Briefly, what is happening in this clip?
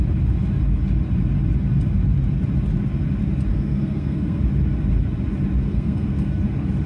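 Cabin noise of a Boeing 737-800 taxiing, heard from a seat over the wing: the CFM56 engines at idle and the gear rolling make a steady low rumble. A few brief knocks break it.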